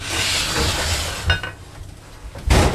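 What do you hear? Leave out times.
Metal baking tray being handled: a brief hissing rustle, one sharp knock.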